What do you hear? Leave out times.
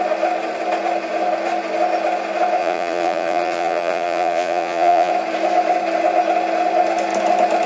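A few clicks.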